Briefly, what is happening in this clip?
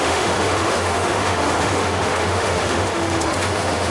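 A 4x4 driving on a gravel track, heard from inside the cabin. A steady low engine drone runs under dense tyre and gravel noise.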